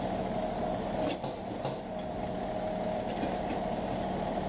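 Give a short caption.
Compact tractor's engine running steadily under load while mowing, with a steady whine over the engine noise and scattered sharp ticks.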